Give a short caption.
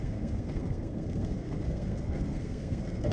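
Wind buffeting an action-camera microphone, with the rumble of mountain-bike tyres on a dirt and leaf-covered track, during a fast descent.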